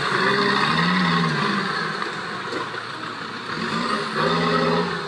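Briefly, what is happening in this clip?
Off-road 4x4 engine revving up and down over and over.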